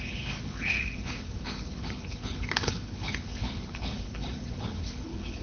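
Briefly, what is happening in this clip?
A cat crunching dry kibble: a run of small, irregular crisp crunches as it chews, with pieces now and then knocking against the plastic bowl.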